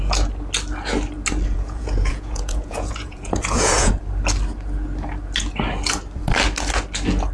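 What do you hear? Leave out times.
Close-up crunching and chewing of crisp lechon de leche (roast suckling pig) skin and meat, with many sharp crackles.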